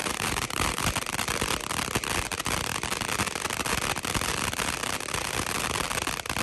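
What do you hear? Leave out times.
Freedom Fireworks' Majestic Momma 500-gram fountain firework spraying with a dense, intense crackle, a continuous rush of tiny crackling pops over a hiss.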